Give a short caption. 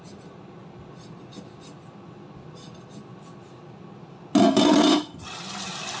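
Kitchen tap running into a stainless steel sink, water splashing over a whole fish as it is rinsed by hand.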